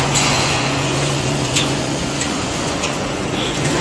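Steady machinery hum and noise of a factory floor; its low pitched hum drops out about halfway through. A few light clicks come from a quarter-turn latch on a steel electrical cabinet door being handled.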